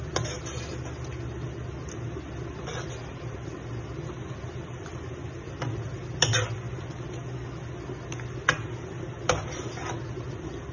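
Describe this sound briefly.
A metal spoon scraping and clinking against a wok as pieces of chicken in sauce are scooped into a bowl, with a few sharp taps spread through. Under it runs a steady low hum.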